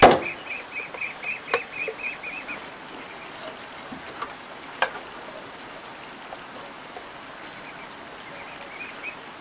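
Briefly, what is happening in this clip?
Hammer blows on a wooden post.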